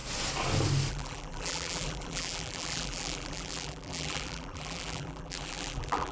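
Thin plastic carrier bag rustling and crinkling as it is handled, in a string of crackling bursts that stop about five and a half seconds in.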